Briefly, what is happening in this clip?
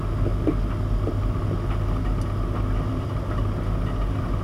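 Miele W 5873 WPS front-loading washing machine in its wash phase, the drum turning a wet load of dark laundry. A steady low hum runs throughout.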